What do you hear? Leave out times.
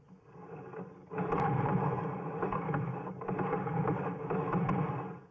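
Sewer inspection camera being pushed through the pipe: the push cable and camera head scrape and rattle in uneven bursts.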